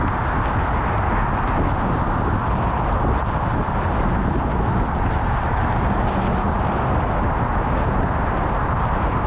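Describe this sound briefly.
Steady road traffic noise mixed with heavy wind rumble on the microphone of a camera riding on a moving bicycle, with no distinct events.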